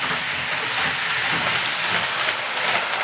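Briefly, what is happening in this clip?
Hornby model train running along the track, a steady rushing rattle of wheels on rail with light clicks.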